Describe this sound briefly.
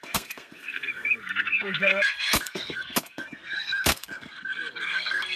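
Dense, continuous waterfowl calling: many overlapping honks and quacks, with short sharp clicks scattered through it.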